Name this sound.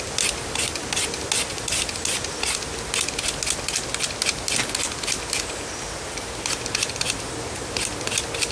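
vegetable peeler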